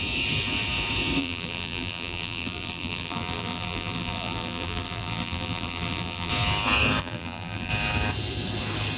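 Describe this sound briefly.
Permanent-makeup tattoo machine running with a faint, steady buzz as its needle works along the lash line.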